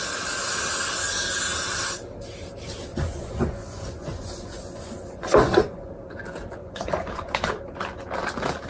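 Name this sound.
spray can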